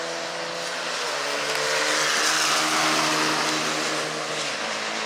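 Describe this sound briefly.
Two diesel Dodge Ram pickup trucks accelerating hard down a drag strip side by side.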